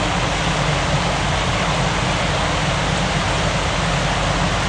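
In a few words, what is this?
river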